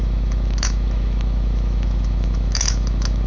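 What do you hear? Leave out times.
White DoTS gravity puzzle, a clear plastic sphere with a cube inside, clicking and rattling as it is tilted and turned in the hand, its loose pieces rolling and dropping against the plastic.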